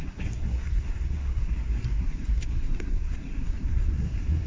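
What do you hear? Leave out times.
Steady low rumble of a city bus's engine and tyres heard from inside the moving bus.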